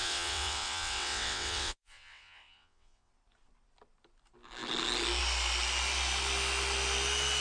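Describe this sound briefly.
Electric car polisher buffing compound into the clear coat of a carbon fiber hood, running with a steady whine and low hum.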